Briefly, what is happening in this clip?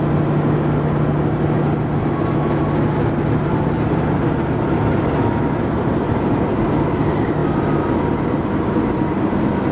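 CC 206 diesel-electric locomotive pulling a passenger train slowly past, its engine a steady low hum, with the coaches' wheels rolling and clattering over the track as they go by.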